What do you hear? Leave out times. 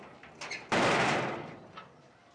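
Knocking and banging on a sheet-metal gate by hand.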